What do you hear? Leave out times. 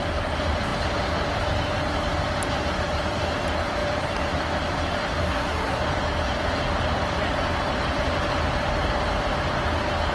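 Class 155 Super Sprinter diesel multiple unit idling at the platform: a steady engine hum with a constant tone over a low rumble.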